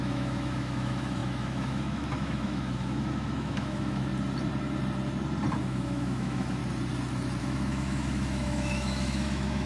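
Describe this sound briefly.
Hydraulic crawler excavator's diesel engine running steadily as the machine works in deep water and mud.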